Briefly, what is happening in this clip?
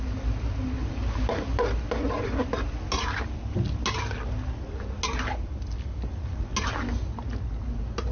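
A spatula scraping and knocking against a wok as beef and vegetables are stir-fried, over a light sizzle.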